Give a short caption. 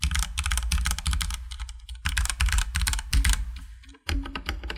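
Typing on a Ducky One 2 SF compact mechanical keyboard.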